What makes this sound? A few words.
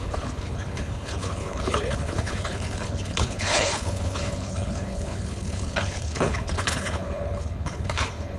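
skateboard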